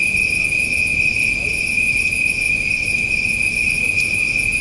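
Crickets trilling steadily in a constant high-pitched chorus, with a faint pulsing above the main tone.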